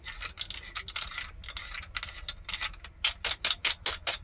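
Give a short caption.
Handheld nutmeg mill being twisted, grinding nutmeg: soft scraping clicks.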